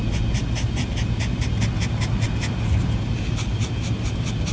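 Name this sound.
paintbrush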